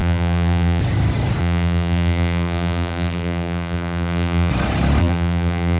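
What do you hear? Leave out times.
Steady low engine rumble and road and wind noise from a vehicle moving through traffic.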